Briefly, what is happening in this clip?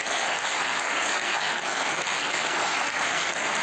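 Audience applauding.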